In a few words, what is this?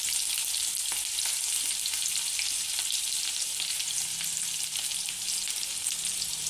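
frying onions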